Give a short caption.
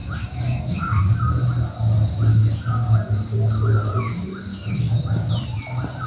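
Steady insect drone and repeated bird chirps, with a few faint scrapes of a knife peeling green papaya.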